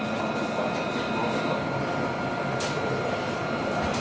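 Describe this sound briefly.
Tram running along the line, heard from on board: a steady rolling rumble with a constant thin high whine over it and a few short clicks.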